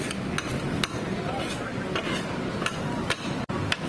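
Two metal spatulas scraping and clacking on a flat steel griddle as fried rice is stir-fried and chopped, in irregular clinks and scrapes.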